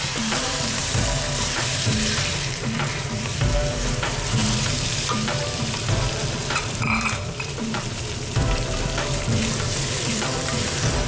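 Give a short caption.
Raw jeeraga samba rice being sautéed in oily masala in a pot, stirred with a wooden spatula: a steady sizzle, with the spatula scraping and turning through the grains in repeated strokes.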